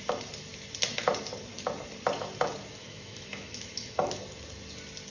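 Fenugreek, cumin and carom seeds sizzling in hot oil in a kadhai as they are tempered, with several sharp crackles and pops scattered through the sound.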